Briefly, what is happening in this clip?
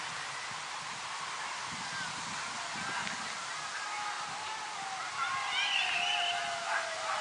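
Distant voices of players shouting and calling across a football pitch over steady outdoor background noise.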